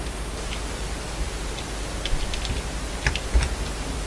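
A handful of sparse computer keyboard keystrokes and clicks, in small separate groups, typing a few characters of code.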